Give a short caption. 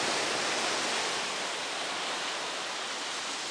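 Sea surf breaking on a pebble beach.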